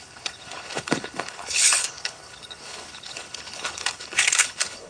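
Footsteps of several men and a horse's hooves on stone paving, with scattered knocks and clinks. There is a short hiss about two seconds in, and a quick cluster of sharp clicks about four and a half seconds in is the loudest moment.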